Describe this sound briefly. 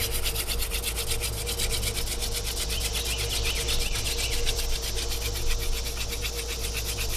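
Wooden hand-drill spindle spun fast between the palms, its tip grinding in the notched fireboard in a steady dry rasping rub.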